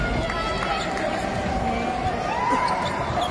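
Live court sound of a basketball game: a ball bouncing on the floor, with voices and crowd noise in the background.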